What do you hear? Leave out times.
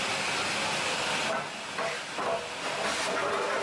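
Henry cylinder vacuum cleaner running, its motor and suction making a steady airy hiss.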